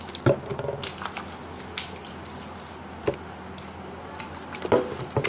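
Hand sanitizer squelching as it is squeezed out and rubbed on skin: scattered short wet squishes, the loudest about half a second in and about four and a half seconds in, over a faint low hum.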